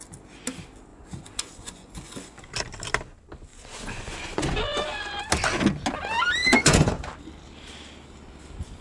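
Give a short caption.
Clicks and taps from a metal can lid and small objects being handled.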